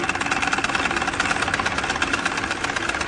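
Treadle sewing machine running at a steady speed, a fast, even mechanical clatter.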